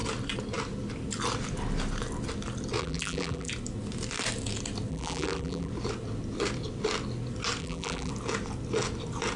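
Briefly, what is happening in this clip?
A person chewing and crunching food close to the microphone.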